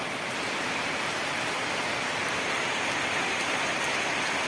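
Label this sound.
rain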